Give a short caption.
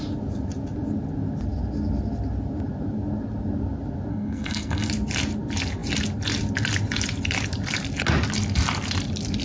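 Metal spoon stirring raw diced chicken in a plastic tub: wet squishing, with sharp clicks of the spoon against the plastic.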